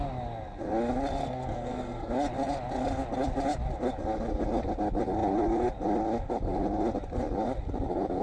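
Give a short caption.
Dirt bike engine revving and running hard under throttle, its pitch rising and falling with each twist of the throttle and gear change.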